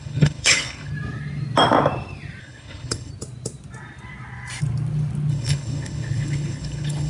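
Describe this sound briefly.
Kitchen clatter: three sharp clinks of dishes or utensils knocking together, the first two ringing briefly, with a few lighter ticks between them.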